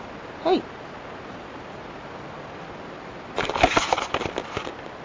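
Steady hiss from a low-quality webcam microphone. About three and a half seconds in comes a second-long burst of crackling and clicking, handling noise as the camera is moved and turned around.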